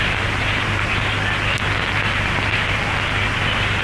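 Steady background hiss with a low, even hum, broken by a few scattered clicks and crackles, the sharpest a little under two seconds in: the noise of an old film soundtrack.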